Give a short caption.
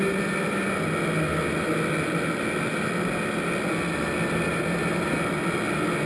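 Steady mechanical running noise like small motors.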